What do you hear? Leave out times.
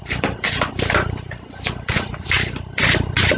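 A deck of oracle cards shuffled by hand.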